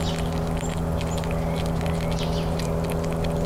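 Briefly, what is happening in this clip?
Gray squirrel eating peanuts close up.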